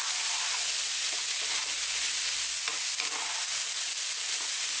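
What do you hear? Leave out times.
Eggplant and chickpeas sizzling in a frying pan over high heat, a steady hiss, with the irregular scrapes and taps of a wooden spatula stirring them around the pan.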